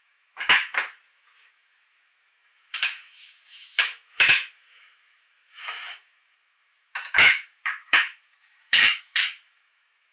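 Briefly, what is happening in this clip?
Wooden table boards knocking and clacking against each other and the bench as they are handled and folded on their hinges: sharp knocks in small clusters with pauses between.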